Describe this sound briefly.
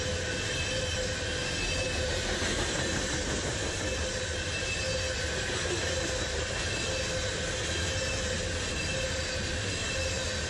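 Covered hopper grain cars of a freight train rolling past close by: a steady, heavy rumble of steel wheels on rail, with a thin, steady wheel squeal ringing over it.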